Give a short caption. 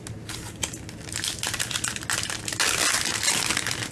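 Foil trading-card packs being handled, crinkling and tearing as they are opened, with a few light knocks of cardboard and packs set down on the table.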